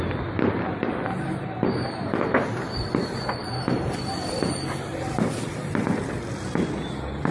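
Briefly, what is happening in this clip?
Stored fireworks going off in a fireworks-depot fire after an explosion.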